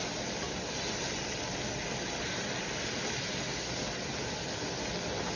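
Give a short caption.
Fish and broth bubbling in a wok over a gas burner, a steady hiss throughout with chopsticks stirring now and then.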